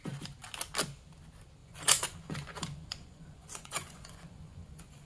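Small precision scissors of a multi-tool opening and snipping into a paper receipt: a scattering of light, irregular clicks and snips.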